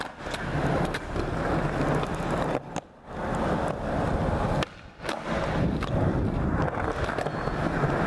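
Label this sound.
skateboard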